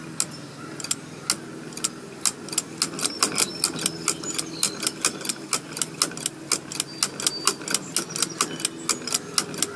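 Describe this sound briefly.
Antique 1870s Beckwith MKIV hand-crank sewing machine being cranked, its mechanism clicking sharply.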